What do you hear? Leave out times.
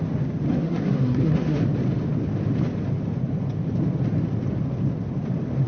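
Steady rumble of a vehicle driving slowly over a rough dirt road, heard from inside the cabin: engine and tyres on dirt.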